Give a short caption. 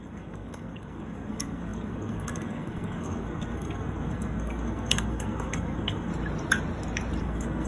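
Aquarium water trickling steadily with scattered sharp drips.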